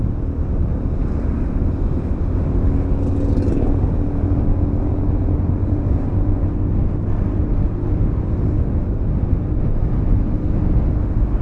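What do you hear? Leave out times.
Motorcycle engine running as the bike rides on after pulling away, with a steady low rumble of road and wind noise.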